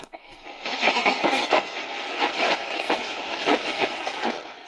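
RADIWOW R-108 portable radio's speaker giving medium wave static, a steady hiss with irregular crackles, as it is tuned up through frequencies with no clear station.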